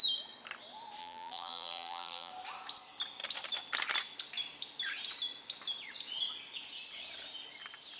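Long-tailed broadbill calling: a series of about eight loud, high, downslurred whistles, about three a second, starting about two and a half seconds in, with a couple of similar notes at the very start.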